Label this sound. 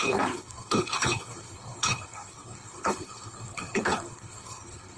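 spatula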